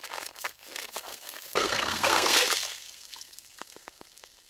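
Hand ice auger's blades crunching through ice in quick strokes, then about two seconds in a sudden loud rush for about a second as it breaks through and water wells up into the hole. Faint trickling and dripping follow, fading away.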